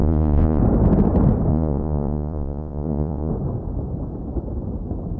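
Thunder: a few sharp cracks in the first second and a half over a deep rumble, which then rolls on and slowly fades away.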